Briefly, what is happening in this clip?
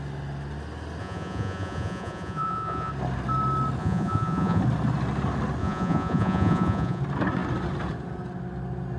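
Bobcat T870 compact track loader's diesel engine running, its pitch stepping up and down as the hydraulics work the lift arms and bucket.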